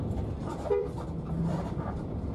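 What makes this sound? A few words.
bus horn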